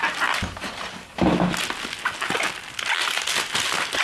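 Plastic bubble wrap crinkling and crackling as a wrapped object is handled, with a dull thump about one and a half seconds in and denser crackling near the end.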